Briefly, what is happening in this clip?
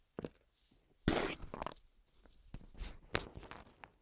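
Dry powder chunks ('comet dust') being crushed and crumbled by hand.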